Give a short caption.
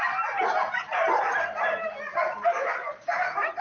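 Several kennelled dogs, German shepherds among them, barking and yelping continuously, their calls overlapping.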